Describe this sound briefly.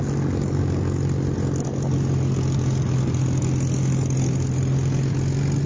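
Spitfires' V12 piston engines running at low taxiing power as the fighters pass close by, a steady, loud, low-pitched propeller-engine hum whose pitch shifts slightly as different aircraft go past.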